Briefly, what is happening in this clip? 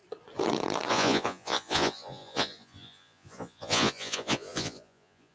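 Rustling, crunching handling noise with a few sharp clicks, in two bursts.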